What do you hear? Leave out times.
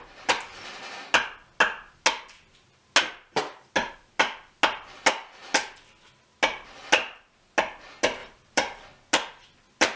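Hultafors axe hewing a block of raw birch on a chopping stump.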